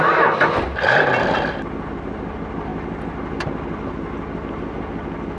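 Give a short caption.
1972 Dodge Challenger's 340 cubic-inch V8 being started: a few clicks of the ignition key.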